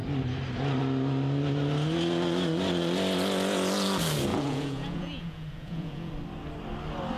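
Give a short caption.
Rally cars at full throttle through corners, engine note climbing and dropping repeatedly as they rev out and change gear, with tyres spinning and sliding on loose gravel at the road edge.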